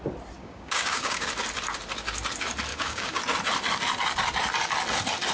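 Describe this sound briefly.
Electrolysis rust-removal bath fizzing.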